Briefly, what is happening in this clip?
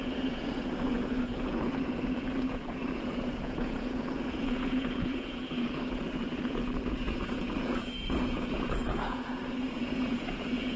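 Mountain bike riding fast down a dirt fire road: wind rushing over the camera microphone and tyres rolling over dirt and loose rock, with a steady buzz running underneath.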